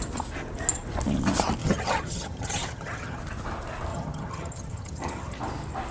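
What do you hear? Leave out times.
Dogs playing.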